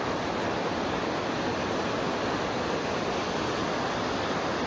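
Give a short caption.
A steady, even rushing noise, like running water, with no breaks or separate sounds in it.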